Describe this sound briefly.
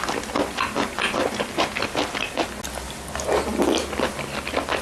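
Close-miked chewing and wet mouth sounds of a person eating spicy stir-fried octopus and rice.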